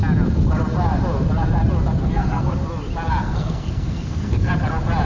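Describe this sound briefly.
Wind buffeting the microphone as a steady low rumble.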